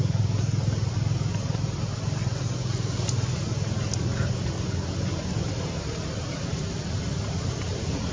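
Steady low rumble of outdoor background noise with a hiss over it, with a couple of faint, brief high ticks about two and a half and three and a half seconds in.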